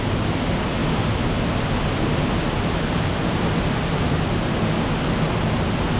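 Waterfall plunging through an opening in a cave roof into a rock pool: a loud, steady rush of falling water.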